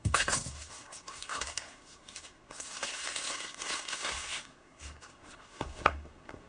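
Clear cellophane shrink-wrap being torn and peeled off a cardboard box, crackling and crinkling as it is pulled away and crumpled, with a couple of light knocks near the end.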